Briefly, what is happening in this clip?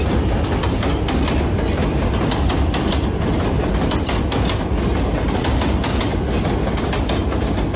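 New York City subway J train running on the elevated steel structure: heavy rumble with rapid wheel clacks over the rail joints.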